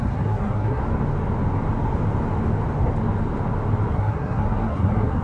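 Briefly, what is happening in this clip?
Running sound of a Kintetsu 12200-series train heard from inside its motor car Mo 12051: a steady rumble of wheels on rail and traction motors while the train runs along, with scattered clicks and knocks.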